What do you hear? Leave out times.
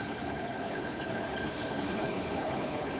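Electric metro train with GTO traction equipment running in and braking to a stop. Its electric whine falls steadily in pitch as it slows, over steady high tones.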